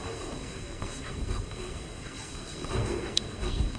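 Pen writing on a paper workbook page: a run of short, faint scratching strokes as words are handwritten, with a few soft low bumps of the hand on the page.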